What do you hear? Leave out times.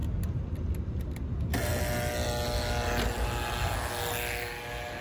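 Street traffic noise, a steady low rumble.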